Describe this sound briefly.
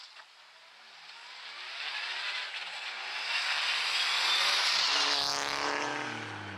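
Opel Corsa OPC rally car at full effort on a gravel stage.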